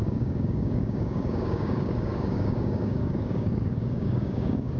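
Motorcycle riding at a steady cruise, a continuous low rumble of engine and wind buffeting the camera's microphone.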